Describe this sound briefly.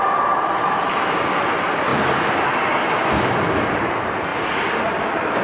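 Ice-rink crowd noise during a hockey game: a steady din of spectators' and players' voices.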